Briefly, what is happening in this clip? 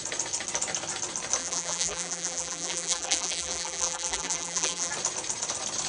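Meccano toy steam engine running: a fast, even clatter of puffs and clicks from its small brass cylinder and moving parts.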